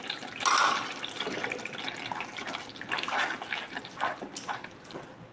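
Wooden spatula stirring runny chili sambal in a nonstick frying pan: wet sloshing and scraping against the pan, with a sharp knock about half a second in.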